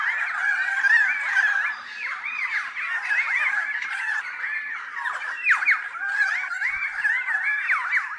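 A flock of many birds calling at once: a dense, unbroken chorus of overlapping chirps and squawks that rise and fall in pitch.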